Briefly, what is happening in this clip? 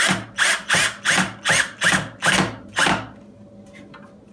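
Cordless drill-driver driving a pocket-hole screw into oak: one long run, rising in pitch, that cuts off suddenly.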